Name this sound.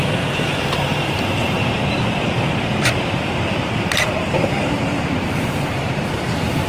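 car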